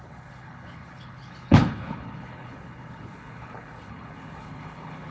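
A single firework bang about two seconds in, sharp and loud, followed by a brief echo, over a low steady hum.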